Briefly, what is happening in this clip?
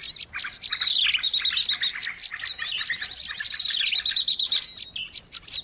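Bird-lure (pikat) recording of small songbirds: a dense chatter of high chirps, rapid trills and quick falling whistles, repeating over and over with only brief breaks.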